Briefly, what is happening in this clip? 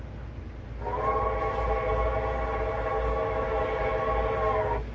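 Steam locomotive chime whistle played back through a TV speaker: two short toots.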